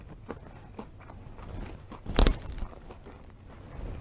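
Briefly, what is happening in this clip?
Close-miked chewing and crunching of a crisp, thin tortilla-crust pizza.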